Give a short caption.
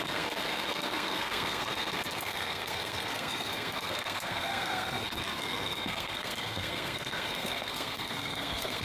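A steady, dense chorus of insects, a continuous rasping buzz with several high held tones, dotted with scattered clicks.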